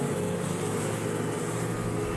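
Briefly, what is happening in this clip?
Snowmobile engine running as the machine drives along, its pitch shifting a few times.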